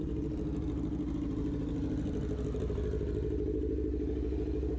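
Sport motorcycle's engine running steadily at low speed in traffic, heard from the rider's seat, with a slight pick-up in engine note a couple of seconds in.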